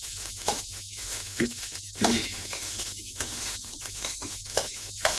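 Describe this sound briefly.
Steel spoon stirring and scraping cooked rice in a pan over the flame, with a steady sizzle underneath and irregular sharp clicks where the spoon knocks and scrapes against the pan. The rice is being tossed into the oil and chilli-powder tempering so it coats every grain.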